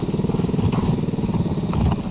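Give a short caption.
Motorcycle engine running under a steady rush of noise on a chest-mounted camera's microphone.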